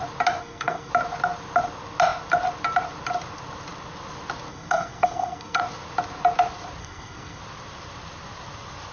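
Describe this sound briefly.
Wooden spatula stirring chopped spring onion in a non-stick saucepan, knocking against the pan again and again, each knock with a short ringing tone, over a faint sizzle of frying.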